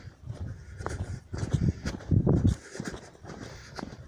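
A hiker's footsteps on a stony mountain path at a brisk pace: irregular scuffs and crunches, with a louder cluster about two and a half seconds in, and his breathing.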